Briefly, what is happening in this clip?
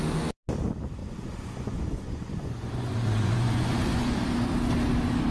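Street traffic noise.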